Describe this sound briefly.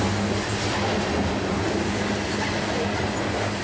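Freight train's open-top hopper cars rolling past at close range, a steady noise of steel wheels running on the rails.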